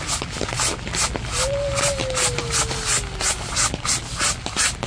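Hand brush sweeping a tent groundsheet in quick, even strokes, about three a second. A thin tone glides slowly downward through the middle.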